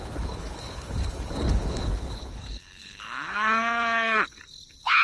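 A low rumbling noise for about three seconds, then a cow mooing once: a long call that rises and then holds steady for about a second. Near the end comes a shorter, higher call that falls in pitch.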